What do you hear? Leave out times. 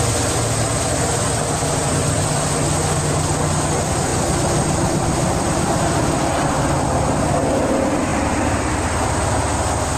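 Small Honda gas engine, salvaged from a cement mixer, running steadily as a starter. Through a gear reduction it turns over the flywheel of a Reid Type A two-stroke oil-field engine that has not yet fired.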